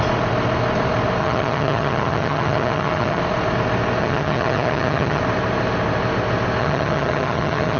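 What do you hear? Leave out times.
John Deere tractor's diesel engine idling steadily, with an even hum and no change in speed.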